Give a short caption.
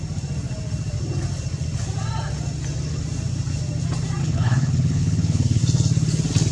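An engine, most like a motorcycle's, running steadily.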